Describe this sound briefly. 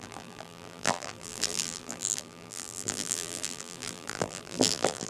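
Plastic and foil wrapping crinkling and rustling, with scattered clicks and taps, as a sealed trading-card hobby box is opened and its foil packs are taken out and handled.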